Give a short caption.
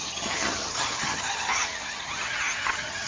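Radio-controlled truggies racing on a dirt track, their motors whining high and gliding up and down in pitch as they accelerate and slow through the corners, over a steady hiss of wheels and loose dirt.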